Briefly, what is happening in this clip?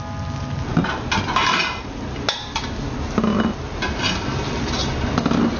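Metal ladle scraping and clanking against a carbon-steel wok as fried rice is stirred and scooped out.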